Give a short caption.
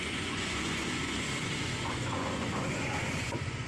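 Steady rumble of road traffic, with scattered small crisp clicks from a cat chewing dry kibble.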